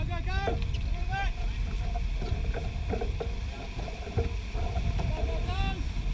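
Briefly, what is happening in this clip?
Wind roaring on the microphone and water rushing along the hull of a Young 88 keelboat heeled hard over and sailing fast in strong wind, spray breaking off the bow. It is a loud, steady rumble, with crew voices calling out now and then.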